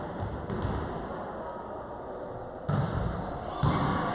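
Volleyball being struck in a large sports hall: a sharp slap about three seconds in and a louder one just before the end, each ringing out in the hall's echo.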